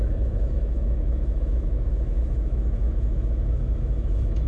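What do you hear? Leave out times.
Heavy goods lorry's diesel engine idling with a steady low rumble.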